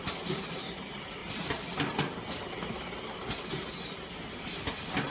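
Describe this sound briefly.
Automatic paper tube curling machine running in a steady cycle.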